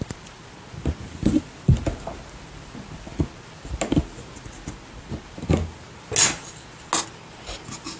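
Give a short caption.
Metal tweezers clicking and scraping on a wooden board while picking up and nudging desoldered chips and tiny surface-mount parts, in scattered irregular ticks and short scrapes.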